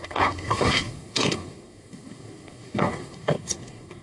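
Sheets of paper rustling in short, separate bursts as they are handled and turned over at a wooden lectern.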